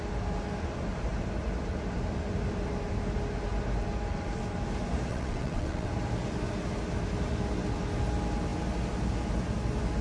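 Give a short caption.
Steady engine drone and road rumble of a 2019 Freightliner Cascadia semi-truck cruising on the highway, heard inside the cab.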